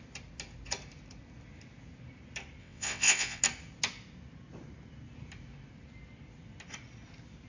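Small metal clicks and rattles from hands adjusting the Tecnostyl 628B drafting machine's scale rule at its bolt while squaring it, a few light clicks at first and a louder cluster of clicks about three seconds in.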